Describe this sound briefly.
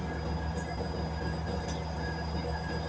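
Cabin noise inside a diesel railbus under way: a steady low engine drone with a faint high whine above it, and a few light clicks.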